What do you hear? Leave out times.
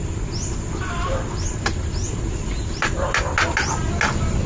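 Outdoor ambience of birds chirping over and over, with a steady high insect drone.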